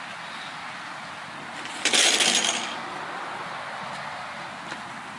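A DK BMX bike crashing down onto asphalt about two seconds in: one loud metallic clatter with a short rattle, over a steady low background hum.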